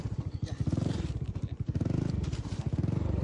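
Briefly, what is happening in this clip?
Small engine running with a rapid, even pulse, growing louder in several swells.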